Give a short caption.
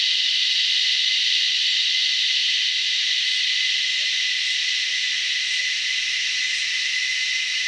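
Cicadas singing in chorus: a loud, steady, high-pitched buzz with a clear whistle-like tone running through it.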